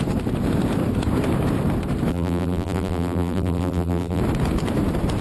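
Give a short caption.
Wind buffeting a GoPro camera's microphone: a steady, loud rumble with scattered small knocks.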